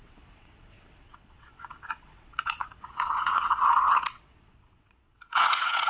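Small plastic toy car's pull-back motor whirring as the car is pressed down and drawn back along the floor by hand, in two bursts of about a second each, after a few light clicks.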